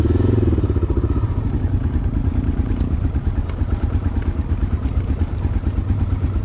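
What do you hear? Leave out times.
Enduro motorcycle engine running while riding.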